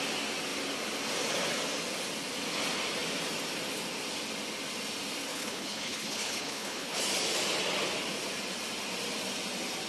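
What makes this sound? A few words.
background noise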